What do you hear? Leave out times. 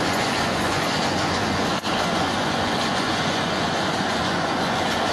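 Freight train of rail tank wagons running past, its wheels clattering over the rail joints; the noise eases somewhat after the last wagons go by and the train pulls away.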